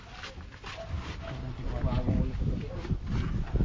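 Men's voices talking in the background, mixed and not clearly worded, over a steady low rumble.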